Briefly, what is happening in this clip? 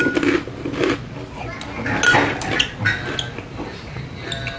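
A spoon clinking and scraping against a bowl while cilok dumplings in broth are eaten. The knocks are irregular, some with a short ringing note.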